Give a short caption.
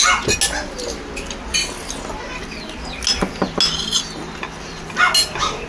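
Spoons clinking and scraping against ceramic plates and bowls of rice and soup as children eat, in scattered sharp clinks with quiet stretches between.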